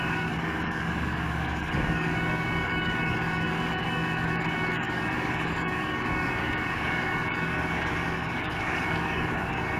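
Diesel engines of an asphalt paver and the dump truck feeding it running steadily at a constant speed while paving, with a single brief knock about one and a half seconds in.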